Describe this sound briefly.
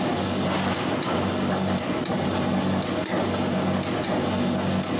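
Carry-bag punching press running under its 2 hp electric motor.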